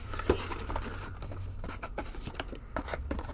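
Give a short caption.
Cardboard and plastic packaging of an action-figure box being handled as a hand reaches inside to work the figure loose.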